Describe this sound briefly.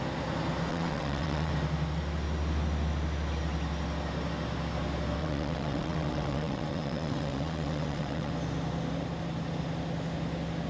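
JR Kyushu KiHa 40-series diesel railcar engine running with a steady low drone.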